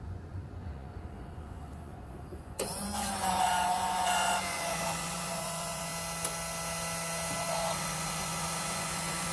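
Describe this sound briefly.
Godrej coffee vending machine dispensing.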